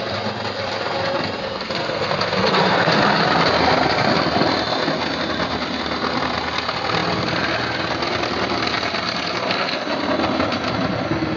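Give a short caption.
Hornby model trains running on the layout: a steady whirr of small electric motors with wheels clattering along the track.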